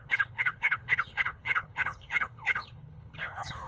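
Grey francolin calling: a fast run of sharp, repeated notes, about three a second, that fades out, followed near the end by a different wavering call.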